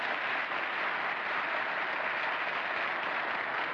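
Studio audience applauding, a steady, dense clapping.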